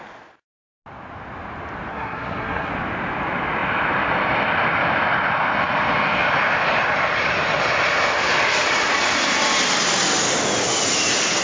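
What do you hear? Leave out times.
Jet airliners on final approach passing low overhead, mainly a four-engined Boeing 747-400.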